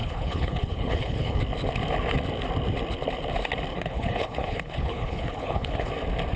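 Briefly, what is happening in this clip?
Wind buffeting a bike-mounted camera's microphone while a mountain bike rolls fast over a dirt trail, with scattered knocks and rattles from the bike.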